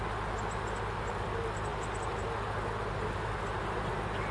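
A boat's engine running steadily while under way, a low even hum that does not change.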